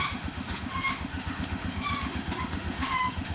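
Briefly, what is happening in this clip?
Engine of a small water-well drilling rig running steadily under load while the bore is drilled.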